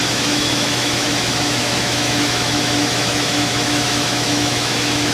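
Steady machine hum with an even hiss and a faint low tone that wavers on and off.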